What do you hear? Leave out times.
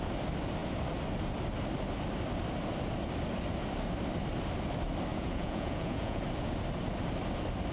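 White water rushing and churning fast through a hydro dam's outflow: a loud, steady rush with a heavy low rumble that does not let up.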